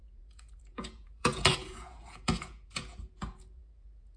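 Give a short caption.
A metal ladle clinking and scraping against the side of a stainless steel pot as it scoops pork and broccoli in thick gravy.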